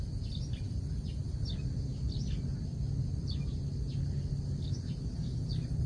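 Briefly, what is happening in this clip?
Outdoor ambience of insects and birds: a steady high insect drone with many short high chirps repeating throughout, over a low rumble.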